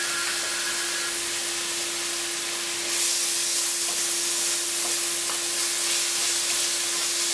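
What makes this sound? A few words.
frying food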